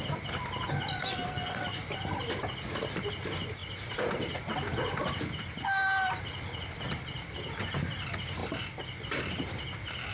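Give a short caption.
Roosting domestic chickens at night making soft, sleepy calls.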